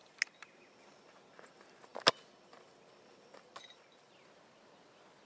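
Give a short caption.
Soccer ball struck with sharp thuds.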